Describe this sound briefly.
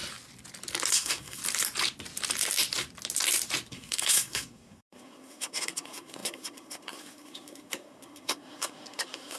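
Slime squeezed and kneaded by hand.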